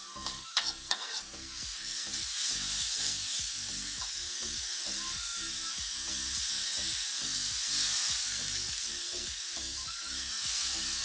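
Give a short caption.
Sliced pork sizzling as it is stir-fried in hot oil and red curry paste in a wok, the curry paste already fried until fragrant. A metal spatula scrapes and knocks against the pan.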